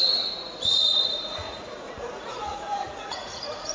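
Basketball court sound: the ball bouncing on the hardwood floor, with two high, steady squeals one after the other in the first two seconds.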